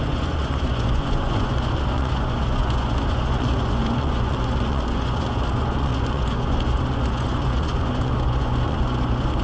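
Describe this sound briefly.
Car cruising at steady highway speed on a rain-wet road, heard from inside the cabin: an even low engine and road drone with tyre hiss.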